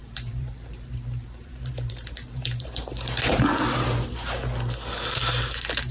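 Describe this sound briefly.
Plastic shrink-wrap sealing a DVD case being picked at and torn by hand, crinkling and crackling in irregular bursts.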